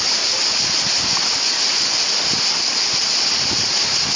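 Steady rush of river water spilling over a shallow ledge into white-water rapids, with wind buffeting the microphone now and then.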